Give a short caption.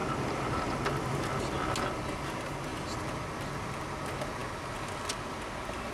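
Citroën car driving, heard from inside the cabin.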